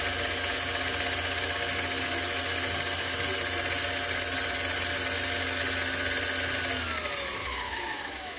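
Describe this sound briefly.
Metal lathe running with a steady motor and gear whine.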